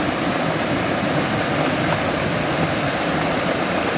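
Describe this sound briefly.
Steady rush of a flood-swollen river.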